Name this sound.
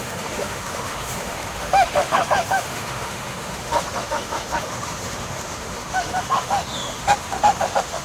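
goose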